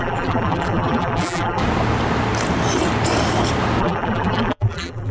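Close-miked chewing of octopus: wet, squishy mouth sounds over a steady hiss and low hum, with a few louder smacks about one and a half and three seconds in. Near the end the sound drops out for an instant and gives way to a quieter stretch with small clicks.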